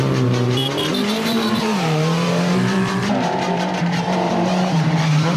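Off-road 4x4 engine revving hard under load, its pitch climbing and falling, then held high for a few seconds. The sound changes abruptly about halfway through and again near the end.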